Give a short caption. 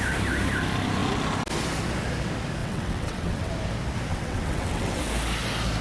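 Steady hiss and low hum of street background noise.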